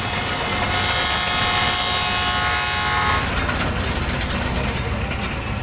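Passenger train passing: a steady low rumble of the carriages on the track, with a high squeal of several held tones from about half a second in, fading out about three and a half seconds in.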